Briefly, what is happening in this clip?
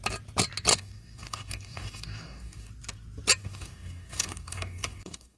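Irregular sharp metallic clicks and scrapes as a knife and a thin wire are worked inside the steel socket of a shovel head, digging out the wood left from the old handle.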